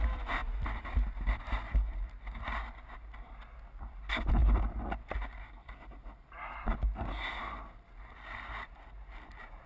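Snowmobile engine running through deep powder, heard muffled through a helmet camera's housing, with wind buffeting the microphone in irregular gusts. The loudest surge comes about four and a half seconds in, and it is quieter near the end.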